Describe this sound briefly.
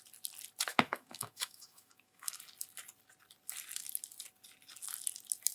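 Glittery slime squeezed, kneaded and stretched by hand, making irregular sticky crackles and small pops in loose clusters.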